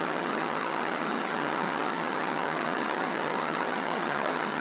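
Steady rush of a mountain trout stream's flowing water, an even hiss with no breaks.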